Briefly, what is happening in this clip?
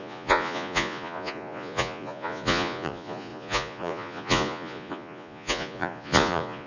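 Chess pieces being set down on a board and a chess clock being pressed during quick play.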